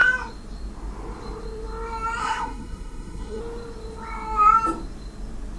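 A cat meowing three times, about two seconds apart, each call rising and then falling in pitch.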